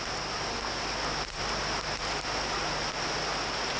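Steady hissing background noise with a thin high steady whine and scattered faint clicks and crackles.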